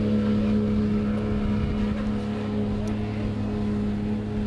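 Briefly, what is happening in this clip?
Powerboat engine running at speed.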